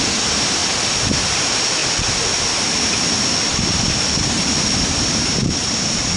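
Steady wind rushing through the night air, with a steady high-pitched whine above it. Two faint low thumps come through, about half a second in and near the end.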